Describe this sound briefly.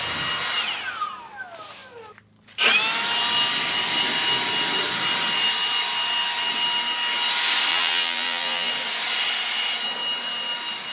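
Vacuum cleaner motor running with a steady high whine.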